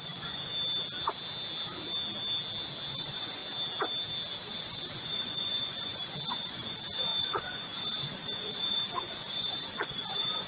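A steady high-pitched whine with a higher overtone, broken by a sharp click every one to three seconds.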